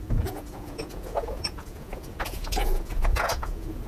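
Light knocks and scrapes of a stainless-steel conical fermenter being handled and shifted on a tabletop. The clicks come irregularly, and the loudest comes near the end.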